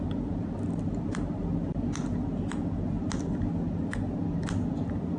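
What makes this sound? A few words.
remote control button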